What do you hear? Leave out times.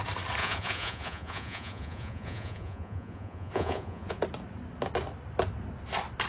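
Hands rustling and crinkling in irregular bursts while picking out broken glass crystal pieces and setting them on a resin-coated canvas, with small clicks of glass in between.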